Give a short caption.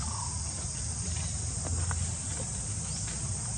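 Steady high-pitched insect drone, with a low rumble underneath and a few scattered clicks.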